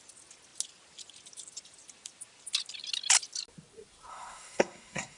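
Scattered small clicks, taps and scrapes of hands fitting an LED light strip into the metal channel of a billiard light frame, busiest around three seconds in, with two sharper knocks near the end.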